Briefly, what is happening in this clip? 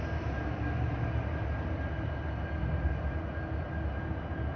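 Diesel-electric locomotives idling, a steady low rumble with a thin steady whine over it.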